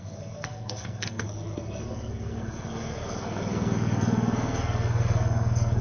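A low, steady engine-like hum that grows louder from about three seconds in, with a few light clicks near the start.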